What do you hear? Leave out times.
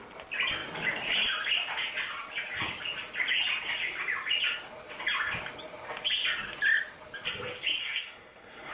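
Cockatiel pecking and husking seeds from a millet spray: crackly little crunches that come in irregular bursts.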